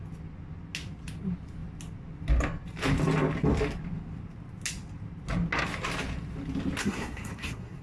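Fingers snapping and tearing the tough stalks off shiitake mushrooms, with sharp clicks and a plastic bag crinkling, loudest a little past the middle.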